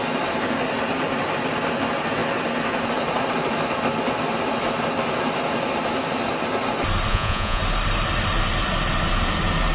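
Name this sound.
jet aircraft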